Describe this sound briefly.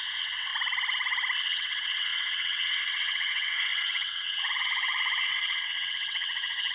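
Dense chorus of frogs calling: a continuous high trill.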